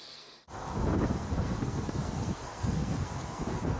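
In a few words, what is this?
wind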